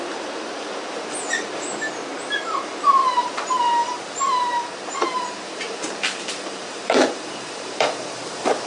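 A dog whining: a series of short, falling whimpers in the first half. Then a few sharp clicks and knocks follow, the loudest about seven seconds in.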